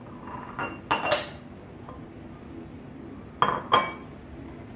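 Small ceramic ramekins clinking against each other and on a stone countertop as they are picked up and stacked: two sharp clinks about a second in, and two more about three and a half seconds in.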